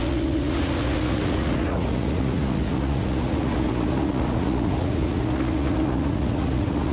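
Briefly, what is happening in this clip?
Yamaha XTZ 250's single-cylinder four-stroke engine running at road speed.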